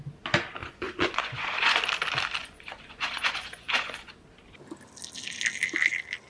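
Clicks of a tea canister's clip lid being opened, then a foil tea pouch crinkling as it is handled, and dry loose tea leaves pattering into a cup as they are shaken out.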